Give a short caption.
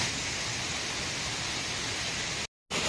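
Steady rushing of a waterfall, an even noisy hiss of falling water.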